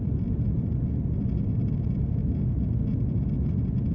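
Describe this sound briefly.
Steady low roar of a Boeing 747 climbing after takeoff, its jet engines and rushing air heard from inside the passenger cabin.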